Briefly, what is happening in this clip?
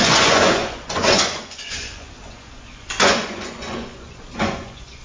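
Metal parts of a Chrysler 604 transmission being handled during teardown.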